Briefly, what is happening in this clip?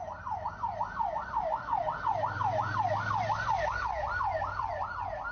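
A siren wailing.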